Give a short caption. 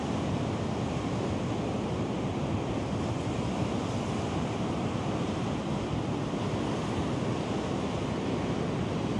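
Stock recording of ocean surf: a steady wash of breaking waves.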